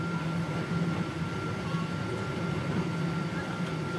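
Boeing 777-200ER cabin noise heard from a window seat over the wing during pushback: a steady low hum with a thin, steady high whine above it.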